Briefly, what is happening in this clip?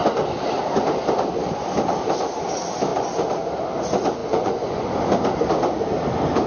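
Electric commuter train running into a station platform at speed: a steady rumble and clatter of wheels over the rails, with a faint motor whine that falls slowly in pitch as the train brakes.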